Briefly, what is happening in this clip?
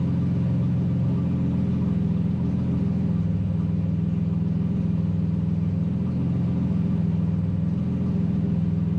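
Race car engine idling steadily, heard from inside the stripped, roll-caged cabin.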